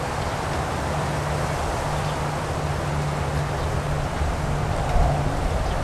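Steady hiss of light rain with wind stirring palm fronds, and a low rumble of wind underneath.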